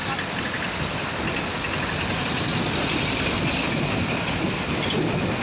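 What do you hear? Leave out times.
Floodwater rushing through the open gates of the Dowleswaram Barrage on the Godavari: a steady roar of churning water.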